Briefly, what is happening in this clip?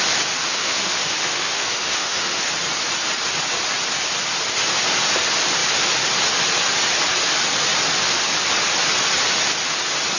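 Waterfall: thin streams of water falling off a rock ledge into a pool, making a steady rushing hiss.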